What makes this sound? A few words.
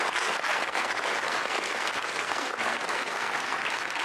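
applause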